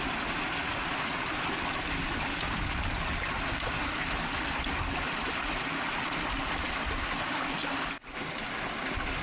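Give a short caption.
Steady rush of a shallow flowing stream over rocks.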